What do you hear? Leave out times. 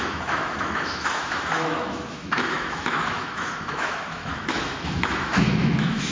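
Table tennis ball clicking off the table and the players' bats in rallies: quick runs of sharp ticks, with short breaks between points.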